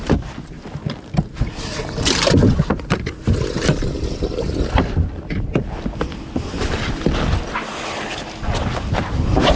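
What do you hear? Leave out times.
Irregular knocks and clatter aboard a bass boat.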